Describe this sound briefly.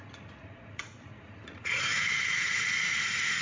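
Electric mini food chopper with a glass bowl and a hand-pressed motor top, chopping a chicken mince kofta mixture.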